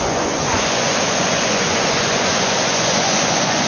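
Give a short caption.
Steady rushing roar of a river in flood, fast white-water rapids running high after heavy rain.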